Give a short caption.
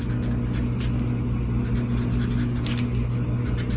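Tip of an alcohol ink marker dabbing and stroking on paper: faint, short scratches.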